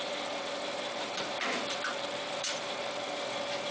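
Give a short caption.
Jet TL-25 turret lathe running with a steady hum, broken by sharp metallic clanks as the turret and levers are worked.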